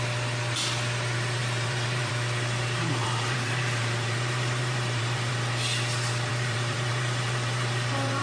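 Steady low mechanical hum in a kitchen, with one sharp click about half a second in and a fainter one about five and a half seconds in.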